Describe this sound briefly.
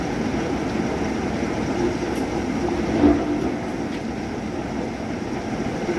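Steady rushing noise of a thunderstorm.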